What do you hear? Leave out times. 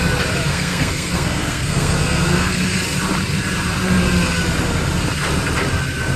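Truck-mounted crane's diesel engine running with a steady low rumble as it holds a roof truss on its hook.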